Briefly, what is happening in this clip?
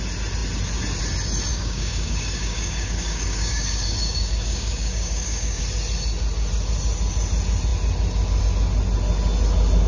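Diesel-hauled train approaching on the curve.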